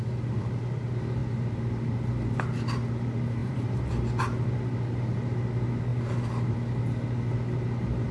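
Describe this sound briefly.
Kitchen knife cutting through a smoked sausage onto a plastic cutting board, making scattered short clicks as the blade meets the board, over a steady low machine hum.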